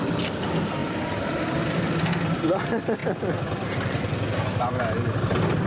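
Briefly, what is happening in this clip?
Street traffic noise: a steady low engine hum under people talking close by.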